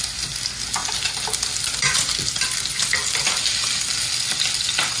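Pork belly sizzling steadily on an electric grill pan, with a few light clicks of chopsticks against the grill.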